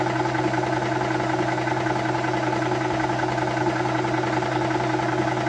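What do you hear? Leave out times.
Wolf 300-bar high-pressure air compressor and its cooling fan running steadily while filling an air rifle, a constant mechanical drone that holds the same pitch and level throughout.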